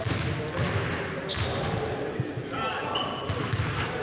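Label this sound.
basketball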